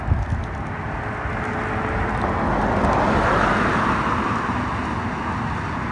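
A vehicle passing at a distance: a steady rush that swells about two and a half to three and a half seconds in and then eases off, over a low rumble.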